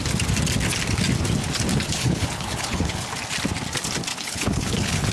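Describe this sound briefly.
Wind buffeting the microphone: an uneven low rumble in gusts, with crackles.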